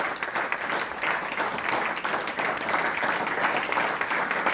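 A roomful of people applauding, a dense, steady patter of many hands clapping.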